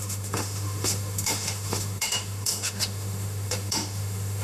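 Metal spatula stirring and mashing potato filling in a metal kadai, with irregular clinks and scrapes against the pan surface.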